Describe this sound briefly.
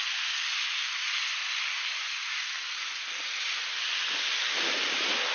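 Wet street noise on a thawing, slushy road.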